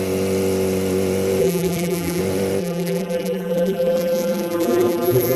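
Kawasaki ZX-25R's 250 cc inline-four running through a replaced aftermarket exhaust, holding a steady note that rises slightly in pitch near the end.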